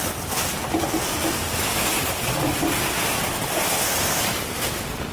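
Thin plastic bag rustling and crinkling as it is pulled off a fan motor, loudest about four seconds in and dying away near the end.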